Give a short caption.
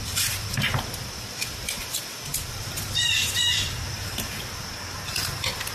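Whittling knife cutting eastern white pine.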